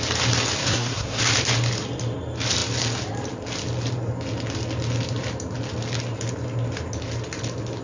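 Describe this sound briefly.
Thin plastic sheet crinkling as hands fold it over and smooth it onto a ball of dough on a wooden board.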